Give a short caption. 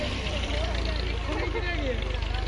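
Diesel tractor engine idling with a steady low rumble just after being started, with men's voices over it.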